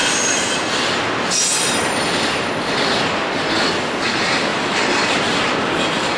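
Union Pacific double-stack container freight train rolling past at close range, its steel wheels running steadily on the rails with thin, high-pitched wheel squeals coming and going.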